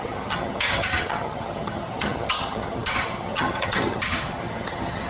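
Steel adjustment lever and catcher knob of an adjustable weight bench clicking and knocking against the slotted mild-steel side plates as the backrest angle is moved: about a dozen irregular sharp clicks.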